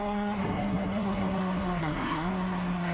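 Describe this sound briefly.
Sport motorcycle engine under way on a winding road.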